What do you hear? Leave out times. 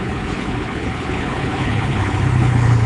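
Road traffic: a motor vehicle passing.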